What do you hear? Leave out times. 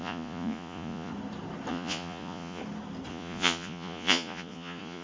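Thunderstorm rain hissing steadily, with scattered sharp knocks and clicks.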